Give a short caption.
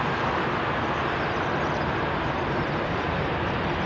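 Boeing 747-8 freighter's four GEnx turbofan engines running at low taxi thrust.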